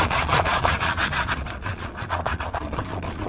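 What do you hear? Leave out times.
A few light taps and scrapes.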